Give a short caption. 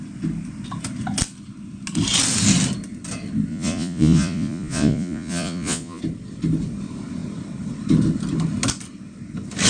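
Single-bed domestic knitting machine.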